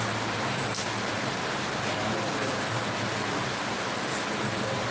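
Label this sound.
background noise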